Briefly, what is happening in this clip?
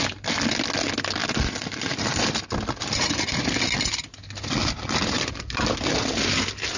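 Clear plastic bags crinkling and rustling as they are handled and pulled open around plastic model parts, in several spells broken by short pauses.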